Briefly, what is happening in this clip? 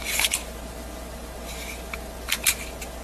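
XIFEI 3-in-1 cigar cutter clicking and snapping as it is handled and its parts are worked by hand: about a dozen sharp clicks at irregular intervals, several in quick pairs or clusters.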